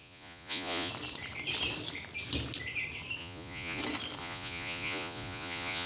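Sweet-soy chicken sauce sizzling and bubbling in a wok as it reduces, with a metal spatula knocking and scraping against the pan a few times, the loudest knock about two and a half seconds in. A thin steady high-pitched tone sounds underneath.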